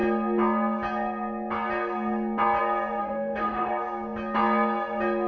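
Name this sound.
church bell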